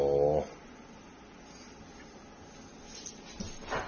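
A cat gives one low, drawn-out call lasting about a second, slightly falling in pitch. A few faint knocks follow near the end.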